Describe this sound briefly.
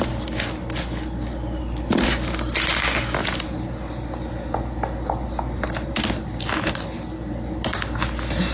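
Plastic toy animal figures knocking and rustling against each other as a hand rummages through a box of them.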